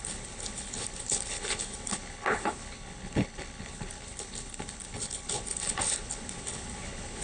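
A large kitchen knife slicing raw beef tenderloin into steaks on a wooden cutting board: soft cutting sounds and small clicks, with two sharp knocks of the blade on the board about two seconds in, half a second apart.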